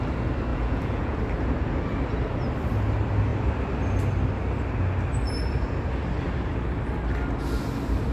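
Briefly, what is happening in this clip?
Steady city street noise with a continuous low rumble of passing traffic.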